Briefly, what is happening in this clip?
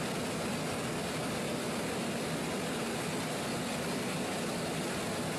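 A 1925 Gardner 4T5 oil engine running steadily at a constant speed.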